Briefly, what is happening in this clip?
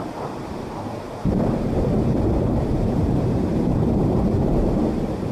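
Thunder over steady heavy rain.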